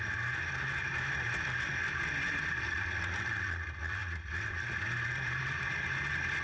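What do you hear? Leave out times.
500cc open-class outlaw kart engine at racing speed, heard onboard, its revs rising and falling as it accelerates down the straights and lifts into the turns.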